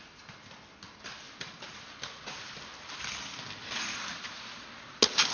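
Aggressive inline skate wheels rolling over concrete, with scattered clacks. Near the end comes a sharp, loud impact of the skates hitting the ground or an obstacle, followed by a few quick clatters.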